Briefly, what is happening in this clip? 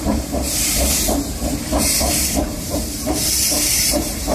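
Baldwin 2 ft gauge steam locomotive working slowly under steam.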